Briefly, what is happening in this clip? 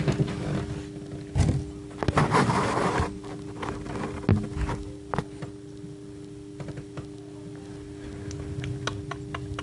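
A hatching chick scratching and tapping at the inside of its pipped eggshell.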